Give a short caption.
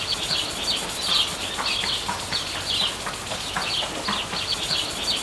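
Small birds chirping over and over in short, high notes.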